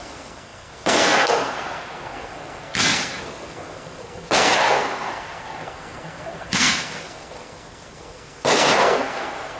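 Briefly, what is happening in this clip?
Eight-shot roman candle firing.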